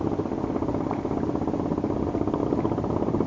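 Spinning reel being cranked steadily, its gears whirring with a fast, even rhythm as line and a jerkbait are wound in.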